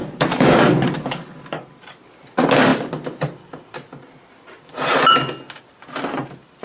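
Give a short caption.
Heavy steel differential parts handled on a metal workbench: about four loud clunks and clatters with scraping between, as the pinion gear and its bearing are worked out of the differential housing.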